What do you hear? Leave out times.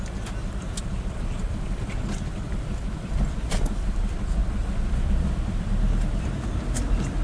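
Steady low engine and road rumble inside a moving vehicle's cabin on a wet road, with scattered sharp ticks.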